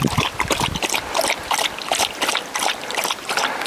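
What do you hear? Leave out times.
A husky lapping water from a lake's edge.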